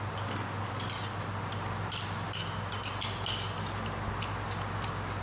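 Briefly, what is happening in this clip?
Chopsticks clicking and clinking against a ceramic bowl and plate while eating noodles.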